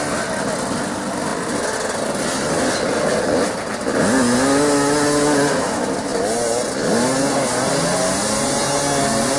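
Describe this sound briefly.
Several motoball motorcycles revving at once, their engine notes repeatedly rising and falling and overlapping as the riders accelerate and brake around the ball.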